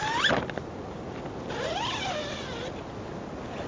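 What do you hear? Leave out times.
Tent door zipper being unzipped in two long pulls.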